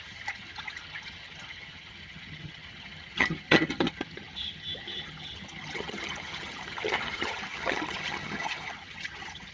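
Shallow water sloshing and splashing as a person wades and works in it, with a quick cluster of sharp knocks and splashes about three and a half seconds in.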